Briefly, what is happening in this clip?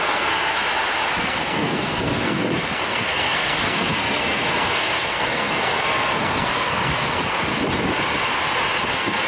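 Gulfstream GV-SP's two Rolls-Royce BR700-series turbofans at takeoff power as the jet rolls down the runway and climbs away: a loud, steady jet noise with slow surges in its low rumble.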